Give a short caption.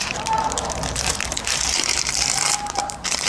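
Clear plastic packaging crinkling and crackling in the hands as the packet is handled and opened to take out the arm sleeves.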